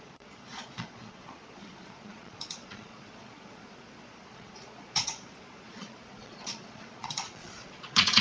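Sparse clicks from a computer mouse and keyboard, a few scattered through the first part and a quick, louder cluster near the end, over faint background hiss.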